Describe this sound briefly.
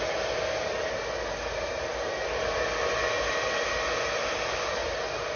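Handheld electric blower running steadily with a constant whine over a rush of air, blowing wet acrylic paint out across a canvas.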